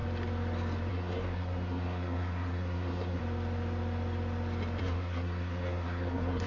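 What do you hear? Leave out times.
Massey Ferguson MF30 industrial tractor's Perkins diesel engine running under working load, its speed rising and falling.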